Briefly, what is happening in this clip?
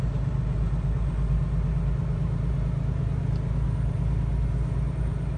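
Semi truck's diesel engine and road noise heard inside the cab while driving.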